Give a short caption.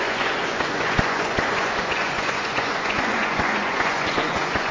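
Concert audience applauding steadily.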